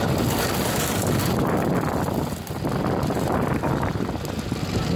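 Wind buffeting a phone microphone over the rumble of a pickup truck driving on a dirt track, in irregular gusts.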